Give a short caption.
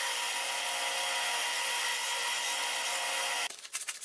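Stationary belt sander running with a steady, even whine.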